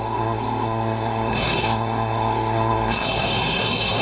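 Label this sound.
air chisel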